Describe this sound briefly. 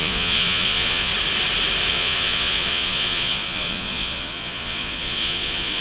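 An off-road vehicle's engine heard from the rider's own helmet.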